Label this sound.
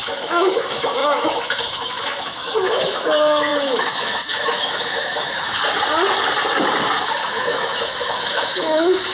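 water tap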